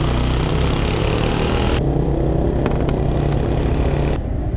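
Motorcycle engine running steadily while riding, under a rush of wind and road noise. The hiss above the engine drops off sharply about two seconds in.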